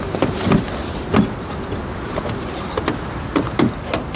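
Irregular sharp knocks and clicks of hands and feet on a Ford F-MAX truck's cab grab handles, steps and door. The two loudest come in the first second and a half, and a quicker cluster follows late on.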